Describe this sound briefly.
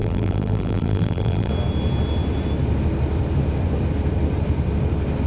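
Cabin of a 2012 NABI 416.15 (40-SFW) transit bus, its Cummins ISL9 diesel engine running with a steady low drone.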